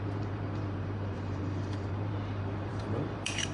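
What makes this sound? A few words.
spoons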